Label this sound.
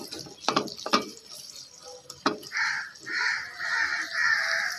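spatula stirring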